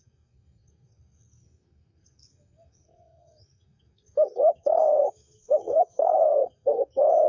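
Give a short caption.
Spotted dove cooing in repeated short, low coos.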